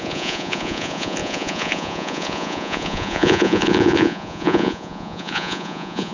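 Stock DR10 RC drag car: a few light clicks and crackles, then a brief loud buzz from its electric drivetrain about halfway through, with a shorter second buzz a second later.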